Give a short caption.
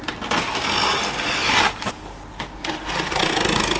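Sharp kitchen knife slitting the packing tape along the top of a cardboard box: two long scratchy strokes.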